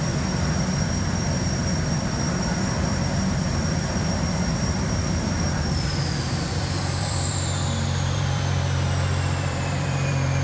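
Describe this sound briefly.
Kawasaki Jetfoil's gas turbine being shut down: its high whine holds steady.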